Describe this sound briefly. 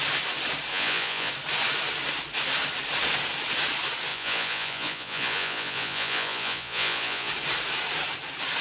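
Thin plastic bag crinkling and rustling steadily as diced potatoes and their oil marinade are kneaded inside it by hand.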